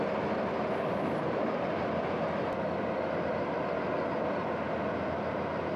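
Steady rushing and splashing of the bow wave breaking along the hull of a large container ship underway, with a low rumble beneath it.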